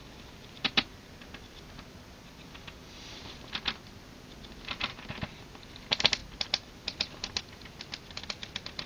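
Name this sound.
book pages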